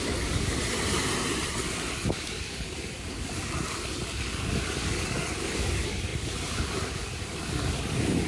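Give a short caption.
Waves washing onto a beach.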